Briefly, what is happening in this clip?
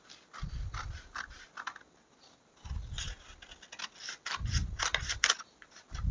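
Scissors snipping through blouse fabric, a run of short sharp cuts as a back sleeve piece is cut out along its marked line.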